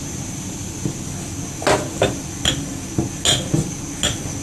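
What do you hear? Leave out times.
Wooden rolling pin knocking and clacking against a plastic tray while chapati dough is rolled out: irregular sharp knocks.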